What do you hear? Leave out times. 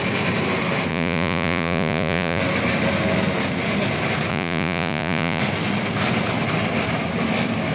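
Many small motorcycle engines running together in a large crowd of bikes, a loud, steady din with no single engine standing out.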